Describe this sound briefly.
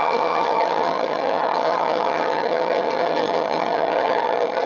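A big fireworks display heard through a television speaker: a continuous, steady rumble and crackle of many shells with no pauses.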